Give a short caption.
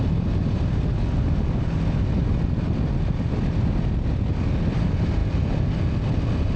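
Motorcycle ridden through town, heard from the rider's position: a steady engine rumble mixed with wind noise on the microphone.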